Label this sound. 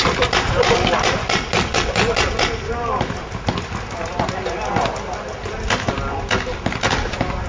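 voices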